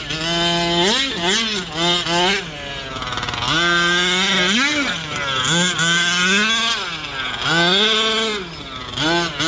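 Two-stroke gas engine of a Losi 5T 1/5-scale RC truck revving up and down over and over, its pitch climbing and dropping with each burst of throttle.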